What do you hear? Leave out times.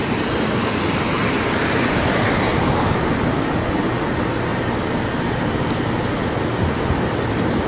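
Steady street noise: an even, low rumble with no distinct events.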